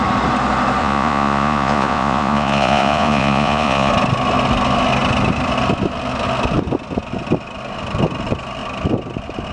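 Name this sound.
car engine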